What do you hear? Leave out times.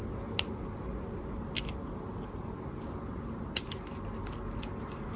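Small sharp clicks and ticks of a thin pick tool working inside a plastic two-pin electrical connector.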